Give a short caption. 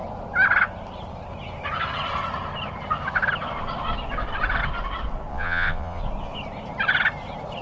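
Wild Merriam's turkey toms gobbling.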